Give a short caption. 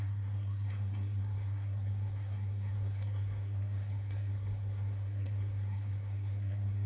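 1962 Constructa K4 washing machine's drum motor running with a steady low hum as it turns the drum through a wash stroke.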